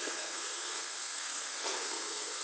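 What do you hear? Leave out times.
Steady hiss of compressed air from the supply hose feeding a gauge one model locomotive's cylinders, with a few faint light clicks.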